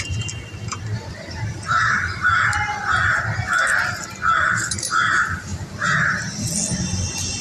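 Alexandrine parakeet giving a series of seven short calls, evenly spaced about two every second, starting about one and a half seconds in.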